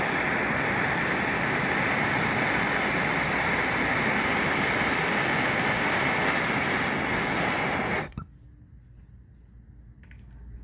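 Handheld gas torch lit with a click, its flame hissing steadily on a rusted exhaust bolt, being heated to free it, then shut off suddenly about eight seconds in.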